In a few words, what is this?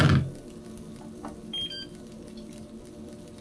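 knock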